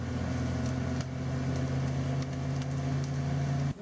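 Caterpillar 330D hydraulic excavator's diesel engine running steadily and loud while its grapple works a whole tree with its root wad, with scattered sharp cracks of breaking wood.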